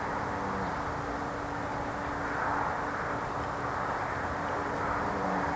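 Steady, loud idling-like hum with a faint constant tone over an even rushing drone, from an unidentified source that the recordist insists is not a generator.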